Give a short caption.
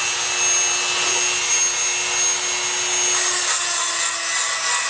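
Dremel 4000 rotary tool running at high speed with a porting bit, grinding out a port of an 80cc two-stroke bicycle-engine cylinder to smooth and widen it for port matching. A steady high whine over a grinding hiss that dips slightly in pitch now and then.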